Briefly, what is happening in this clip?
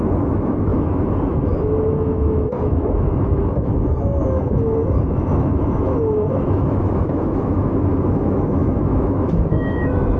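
Running noise of a JR Hokkaido 731 series electric multiple unit with a Hitachi IGBT VVVF inverter, heard from inside the car: a steady rumble of wheels on rail and motor noise.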